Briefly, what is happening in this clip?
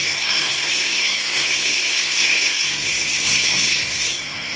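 Corded angle grinder cutting into a concrete floor: a steady, gritty grinding hiss over a motor whose pitch wavers under load. The noise drops away briefly several times and comes back.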